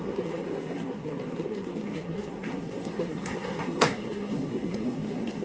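Kitchen work sounds over a steady hum: light scattered clicks and clatter, and one sharp clink or knock about three and a half seconds in.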